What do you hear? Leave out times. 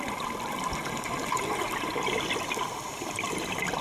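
Scuba diver breathing through a regulator underwater.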